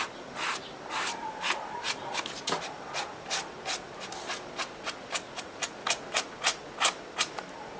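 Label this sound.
hair dryer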